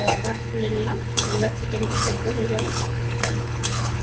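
A spatula stirring chicken curry in a wok-shaped metal kadai as it simmers, with several sharp knocks of the spatula against the pan, under a steady low hum.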